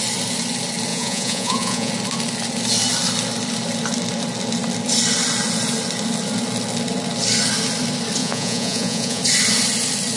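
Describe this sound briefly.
Semolina batter dropped into the hot oiled cups of an appe pan, sizzling in the oil.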